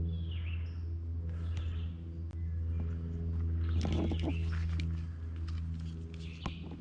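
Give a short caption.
Footsteps crunching along a gravel trail.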